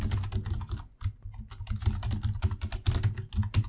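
Fast typing on a computer keyboard: a dense run of keystrokes, with a short break about a second in.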